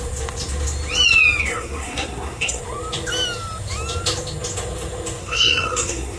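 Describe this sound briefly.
Kittens mewing: a series of thin, high cries, each falling in pitch, about a dozen spread through the stretch, some overlapping. Faint clicks and rustling lie underneath.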